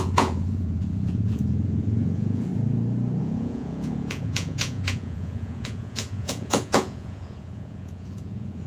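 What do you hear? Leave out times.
Low motor rumble that gradually fades, with runs of sharp knocks.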